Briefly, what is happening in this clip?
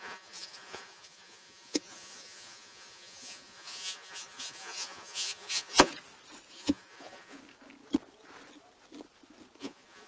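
Food-preparation handling sounds.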